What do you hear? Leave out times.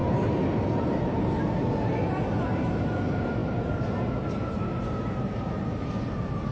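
Kryvyi Rih underground speed tram (metrotram) coming into a vaulted underground station.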